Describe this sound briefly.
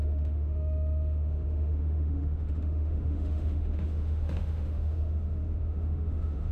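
Inside a 2012 New Flyer D40LFR diesel city bus with a Cummins ISL9 engine, under way: a steady deep drone of engine and road, with faint whining tones that slowly drift in pitch as speed changes.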